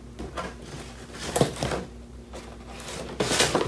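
Cardboard and plastic toy packaging being handled: a few short rustles and knocks.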